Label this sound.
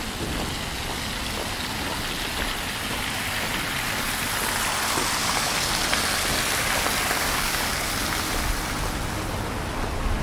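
fountain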